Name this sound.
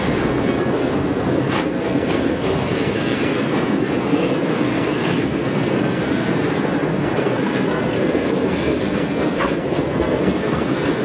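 freight train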